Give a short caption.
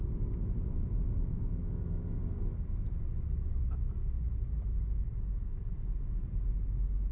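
A car being driven: steady low road and engine rumble.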